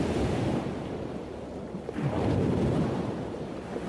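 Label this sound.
wind and waves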